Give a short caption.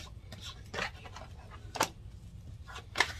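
A deck of tarot cards shuffled by hand.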